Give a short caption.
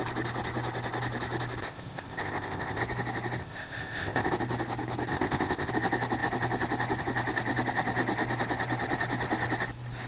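Yellow colouring pencil shading on drawing-pad paper: a light, fast back-and-forth scratching of strokes, broken by a few short pauses where the pencil lifts. A steady low hum sits underneath.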